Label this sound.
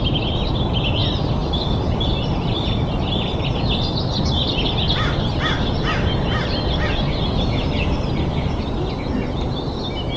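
birds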